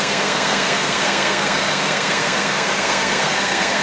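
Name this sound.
motor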